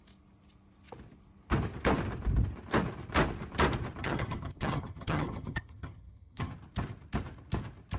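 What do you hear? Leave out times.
Stone roller on a granite grinding slab.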